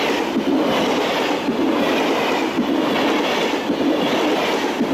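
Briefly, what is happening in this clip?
Electric-hauled passenger trains running past close by, one after the other, with a steady clickety-clack of wheels over the rail joints.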